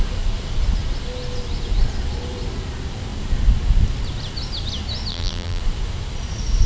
The bloops you hear at the beginning of this recording are little fish in the pond, coming up to nibble my finger I dipped in the water!